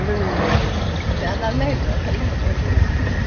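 Wind buffeting the microphone as a low rumble, with people's voices talking in the background.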